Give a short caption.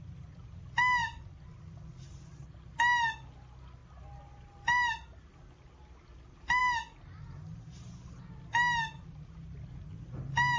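Philippine mouse-deer (Balabac chevrotain) calling sound.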